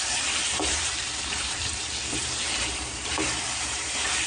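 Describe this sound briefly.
Mutton pieces in tomato and spice masala sizzling in a kadhai while a wooden spatula stirs and scrapes through them, with a few sharp knocks of the spatula against the pan.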